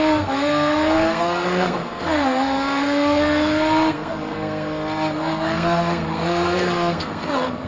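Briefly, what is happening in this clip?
BMW M3 rally car's straight-six engine heard from inside the cabin, driven hard.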